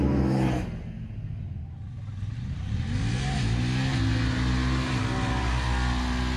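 Side-by-side engines at full throttle on a grass drag strip. A loud, steady high-rev engine cuts off about a second in. Then a side-by-side accelerates, its engine pitch climbing and then holding nearly level as it speeds down the strip.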